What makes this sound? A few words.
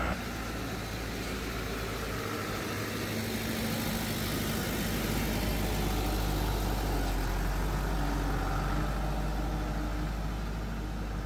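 vehicle engine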